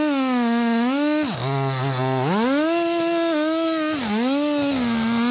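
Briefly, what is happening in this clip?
Two-stroke chainsaw cutting wood, its engine pitch rising and falling again and again.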